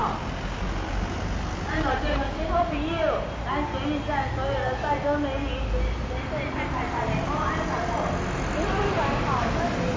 Sanmin Rd., Luzhou Dist., New Taipei City - Election-related Activities publicity
New Taipei City, Taiwan, January 2012